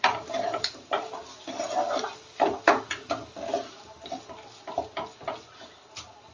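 A wooden spatula stirring and scraping a thick masala-and-tomato paste in a metal kadhai, with irregular knocks against the pan as the spices are fried until the oil separates.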